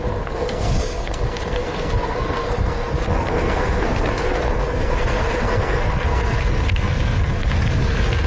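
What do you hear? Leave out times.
Gravel bike riding over a loose gravel path: wind buffeting the microphone, with tyres crunching and small rattles and clicks from the stones.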